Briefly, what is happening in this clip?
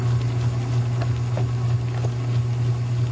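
Gelato batch freezer running with a steady low hum as it churns and pushes gelato out of its discharge chute.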